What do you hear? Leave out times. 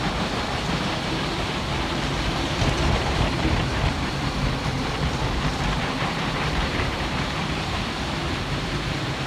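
Electric LEGO motors whirring as they drive a layout's Ferris wheel and trains.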